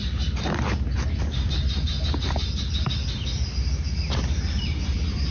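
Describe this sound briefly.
A few short soft clicks and rustles as fingers press soil around a seedling in a plastic polybag, over a steady low outdoor rumble with faint high chirps.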